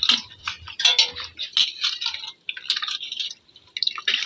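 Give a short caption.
Wild black mushrooms being washed by hand in a steel pot of water: irregular splashing and sloshing, with water dripping back as handfuls are lifted out.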